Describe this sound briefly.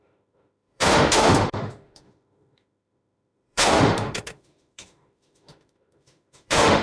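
Four gunshots at an indoor shooting range.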